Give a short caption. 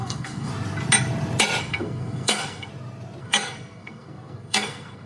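A hammer tapping on metal.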